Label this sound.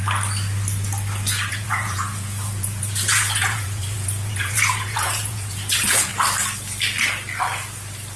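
footsteps in water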